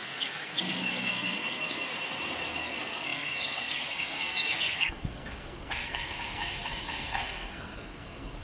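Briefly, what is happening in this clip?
Forest ambience with no sound from the tiger.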